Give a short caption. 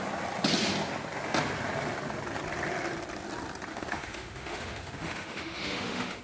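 Skateboard wheels rolling over rough paving, a steady gritty rolling noise.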